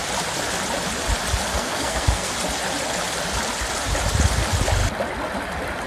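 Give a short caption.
Small waterfall trickling and splashing down a rock face.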